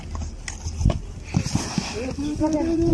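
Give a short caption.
A few dull thumps of feet and a football on an artificial-turf pitch during a goalkeeper drill.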